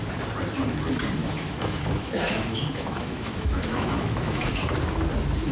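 Indistinct murmur of a crowd talking quietly while moving about, with scattered knocks and footsteps. One sharper knock about two seconds in is the loudest sound.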